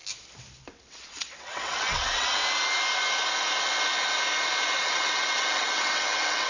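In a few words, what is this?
heat gun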